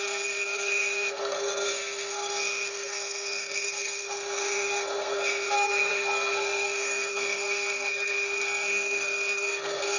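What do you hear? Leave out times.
Jet variable-speed bandsaw with a 6 mm bimetal blade cutting a curved profile in 12C27 stainless steel sheet: a steady motor hum under the rasp and hiss of the blade in the steel, with a high ringing note.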